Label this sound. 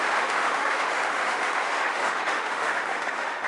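applause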